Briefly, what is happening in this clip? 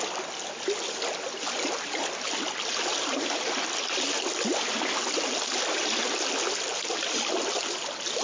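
Small lake waves lapping against stones at the shoreline, a continuous run of irregular little splashes and gurgles.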